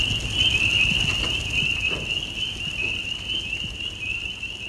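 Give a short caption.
A dense chorus of spring peepers peeping, a steady high shrill trill, over a low rumble.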